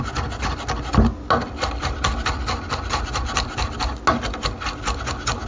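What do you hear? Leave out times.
Chef's knife chopping rosemary and garlic on a wooden butcher-block cutting board: a fast, steady run of blade strikes on the wood.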